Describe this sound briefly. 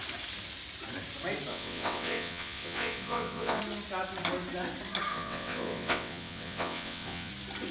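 Sliced onions and garlic sizzling in hot oil in a wok, stirred with a spatula that scrapes and taps against the pan many times.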